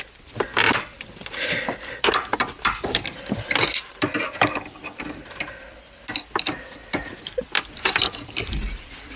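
Steel spanners clinking and scraping as they are levered into a 2010 Volvo XC90's foot parking brake cable adjuster, with irregular metal clicks as the adjuster is spread out to take up slack in a handbrake that was not holding.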